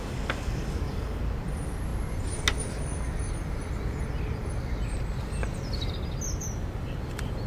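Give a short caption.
Outdoor ambience.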